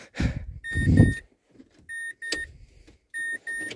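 Mazda 3 warning chime beeping in quick pairs, a pair about every second and a quarter. Low thumps of handling about a second in are the loudest sound.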